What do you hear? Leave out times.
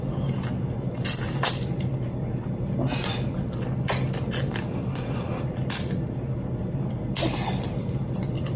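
Close-up eating sounds of cooked lobster being picked apart by hand and eaten: soft wet squishes with irregular sharp clicks and cracks of shell, over a low steady hum.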